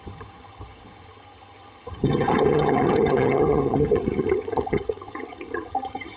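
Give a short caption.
Muffled water sounds heard underwater: faint crackling.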